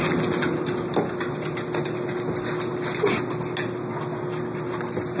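A puppy and an older dog scampering and playing on carpet: light paw patter with scattered small knocks, and a short yip about three and a half seconds in.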